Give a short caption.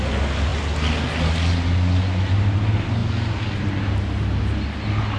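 Scania V8 diesel truck engine running at low revs during slow parking manoeuvres, its low steady hum shifting up and down in pitch a few times.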